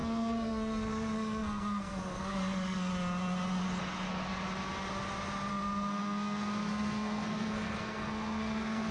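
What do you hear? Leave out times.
Yamaha KT100 two-stroke kart engine with can muffler running at high race revs.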